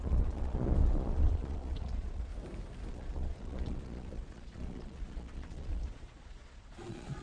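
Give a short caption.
Rain falling steadily.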